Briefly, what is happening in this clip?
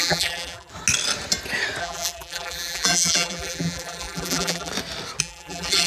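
Steel knife and fork clinking and scraping on a ceramic plate as bone-in steak is cut, in scattered sharp clicks and scrapes.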